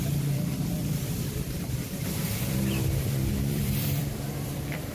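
An engine running steadily, its low hum shifting in pitch a little partway through, over a steady hiss.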